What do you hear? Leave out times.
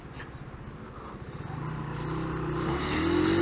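125cc motorcycle engine ticking over.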